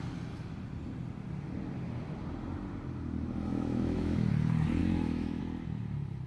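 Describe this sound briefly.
Road traffic: cars driving past.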